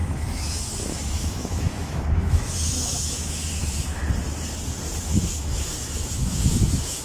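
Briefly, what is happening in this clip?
Rustling and rubbing of an inflatable dinosaur costume's fabric as the wearer walks, over a steady hiss, with a few dull thumps.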